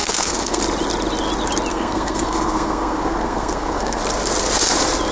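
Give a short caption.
Open-air countryside ambience: a few short bursts of high rustling hiss over a faint, steady distant hum.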